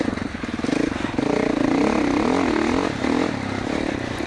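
A 2021 Gas Gas MC450F's single-cylinder four-stroke engine running under way on a dirt trail. Its pitch rises and falls several times as the throttle is worked.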